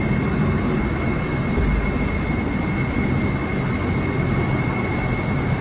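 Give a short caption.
Two-colour injection moulding machine running.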